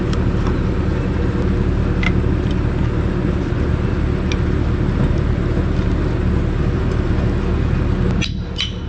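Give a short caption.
Hand tools clicking and tapping on a Ford 8N tractor's carburetor as it is unbolted and taken apart, over a steady low hum.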